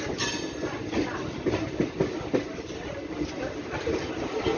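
Moving train heard from the open window of a DEMU running alongside an express: a steady rumble and rattle of wheels on the rails, with a run of sharp clacks in the middle.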